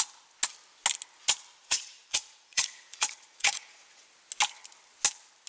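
Batoning: a wooden baton knocking on the spine of a large knife to split a length of dead pine. The sharp wooden knocks come a little over two a second, with a short pause about three and a half seconds in.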